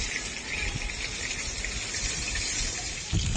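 Koi fish (climbing perch) frying in hot oil in a pan, a steady sizzle with fine crackles. About three and a half seconds in, a strong gust of wind hits the microphone with a loud, buffeting low rumble.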